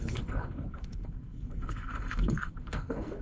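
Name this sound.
boat engine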